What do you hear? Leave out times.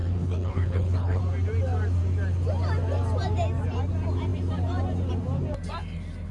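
A small passenger boat's engine running at a steady low drone.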